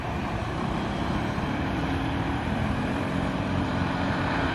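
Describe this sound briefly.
Road traffic on a wide avenue.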